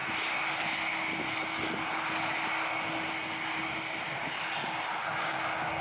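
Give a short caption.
Jet airliner engines as an aircraft passes on its landing approach.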